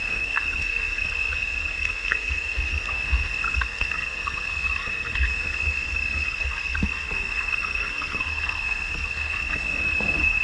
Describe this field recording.
Exploración del pantano realizada con hidrófonos. Un zumbido agudo que parece provenir de la maquinaria situada en caseta junto a la orilla es el sonido más omnipresente bajo la superficie.